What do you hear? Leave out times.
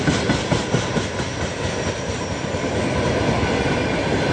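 Freight train of open-top gondola wagons rolling past close by: steady clatter of wheels over the rails, with some high wheel squeal.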